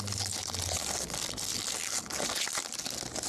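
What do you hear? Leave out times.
A foil trading-card pack wrapper being torn open and crinkled by hand.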